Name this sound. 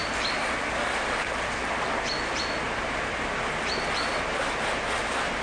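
bird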